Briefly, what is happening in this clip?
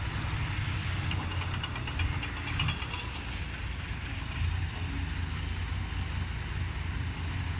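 Heavy diesel engines running steadily as a Kobelco SK140 excavator works beside a Hino dump truck waiting to be loaded.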